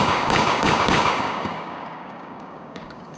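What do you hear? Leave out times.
Taurus Model 85 Classic .38 Special revolver fired rapidly with 158-grain lead round-nose handloads.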